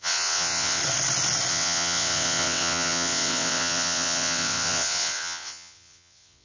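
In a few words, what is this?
chainsaw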